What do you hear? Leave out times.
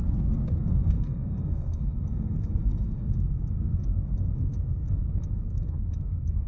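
Road and engine noise inside the cabin of a 2021 Honda HR-V Sport AWD on the move, a dense low rumble.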